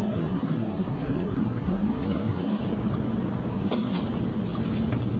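Car driving along the road: steady engine and tyre noise heard from inside the cabin, with a couple of faint ticks about three and a half seconds in.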